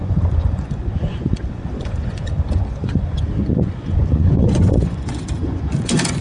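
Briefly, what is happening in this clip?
Wind rumbling on the microphone and water slapping against a small boat's hull.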